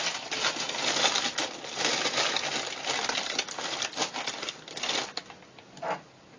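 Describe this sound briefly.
Paper or plastic craft materials crinkling and rustling as they are handled.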